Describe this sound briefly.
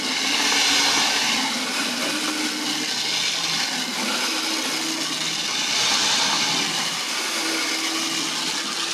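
Dirt Devil bagless upright vacuum cleaner running on carpet, pushed back and forth as it sucks up scattered debris. It makes a steady whir with a high rushing hiss and a motor hum that wavers slightly in pitch.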